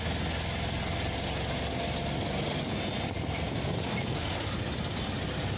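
Auto-rickshaw's small engine running steadily with rattle and road noise, heard from inside the open cab on the move.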